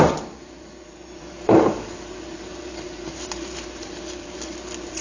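A bottle brought down on garlic cloves on a countertop to smash them: two sharp thuds, one right at the start and one just under two seconds in. Then faint light crackling as the papery skins are picked off the crushed cloves.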